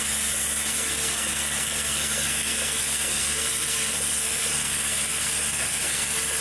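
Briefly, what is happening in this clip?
Road-marking truck at work laying a rib line: its engine hums steadily under a continuous hiss from the line-applicator equipment.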